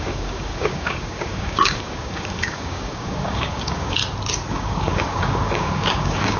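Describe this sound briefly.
Soft, close-miked chewing of duck-fat Brussels sprouts: faint wet mouth clicks and small crunches.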